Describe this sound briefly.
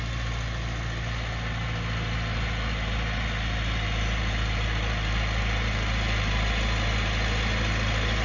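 Bulldozer's diesel engine running steadily.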